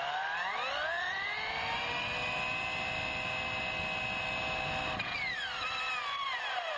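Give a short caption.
Brushless motor of an XRAY XB808E 1/8 electric buggy on a 6S LiPo, a Castle Mamba Monster 2200kv setup, whining up and down in pitch as the car accelerates and slows, over tyre and road noise.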